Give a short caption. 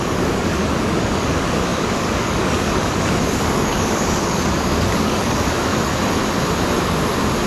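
Steady rushing of a shallow river flowing over rocks and small rapids.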